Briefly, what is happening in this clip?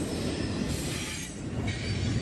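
Double-stack intermodal freight cars rolling past close by: a steady, loud rumble and clatter of steel wheels on rail, with brief high-pitched wheel squeals now and then.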